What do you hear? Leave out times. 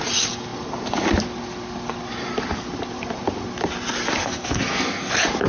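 Leather lace being drawn through the lace holes of a leather baseball glove (Nike Diamond Pro J) during palm and heel relacing: several rasping pulls with rustling of the lace and leather in between.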